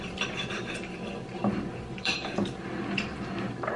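Knives and forks scraping and clinking on dinner plates as steak is cut, with a few sharp clinks scattered through, the clearest about two seconds in.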